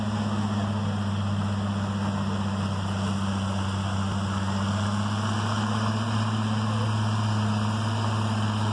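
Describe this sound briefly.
Oliver 77 Row Crop tractor's six-cylinder engine running steadily under load as it pulls a weight-transfer sled.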